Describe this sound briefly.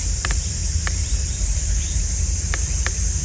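Outdoor ambience: a steady low rumble under a thin, steady high hiss, with about eight short, sharp clicks scattered through it.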